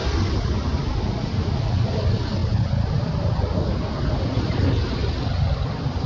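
Wind buffeting the microphone outdoors: a steady low rumble with a fainter hiss above it.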